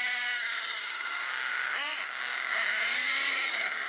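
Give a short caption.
The twin .26 nitro engines of a Hot Bodies GTX2 RC truck revving up and down again and again as it accelerates and backs off, a high buzzing whine whose pitch climbs and falls.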